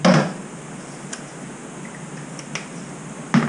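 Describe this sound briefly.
Clacks and ticks of hand tools being handled against tile.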